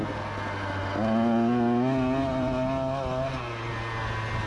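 Racing engines running at high revs. One engine comes up louder and holds a steady pitch about a second in, then eases off past the middle.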